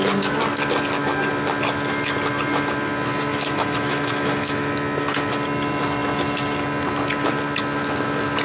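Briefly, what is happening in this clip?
A person eating with his fingers, chewing with scattered small mouth clicks and smacks, over a steady hum.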